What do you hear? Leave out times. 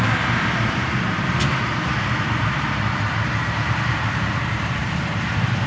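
Heavy multi-axle military truck engine running steadily with a whine.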